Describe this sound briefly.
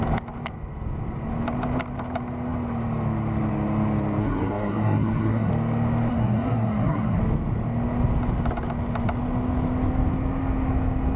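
Off-road vehicle's engine running under steady throttle while driving over sand.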